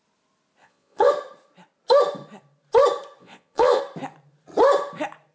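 Great Dane barking: five single barks about a second apart, beginning about a second in.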